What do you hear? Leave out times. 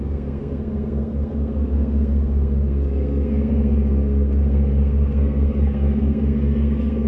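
Steady low rumble of outdoor city ambience with a droning, engine-like hum, as from passing traffic or vessels.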